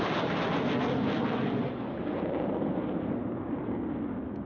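Jet noise from an F-15E Strike Eagle's twin turbofan engines as it passes low and close, loud and crackling for about two seconds. It then drops off sharply and fades, duller, as the jet flies away.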